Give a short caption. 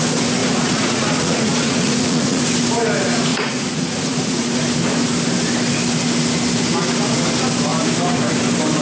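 Steady hiss and low hum of room noise, with faint voices in the background and a few short knocks.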